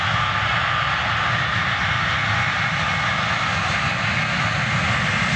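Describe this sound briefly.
Airbus CC-150 Polaris (A310) jet transport on its takeoff roll, its two General Electric CF6 turbofans at takeoff thrust.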